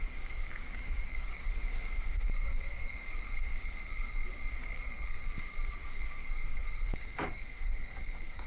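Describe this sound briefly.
Steady high-pitched insect trilling over a low rumble.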